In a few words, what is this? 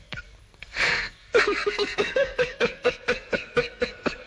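laughter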